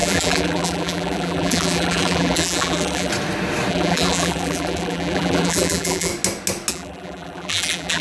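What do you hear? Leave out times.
Long metal slotted spoon stirring rice and vegetables in broth in a stainless steel pot, scraping and clinking against the metal now and then.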